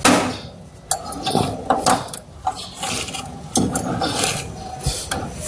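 Hands handling the power-supply cables and plastic connectors inside a desktop computer's metal case: a string of sharp clicks and knocks, the loudest about a third of a second in, with rubbing and rustling of wires between them.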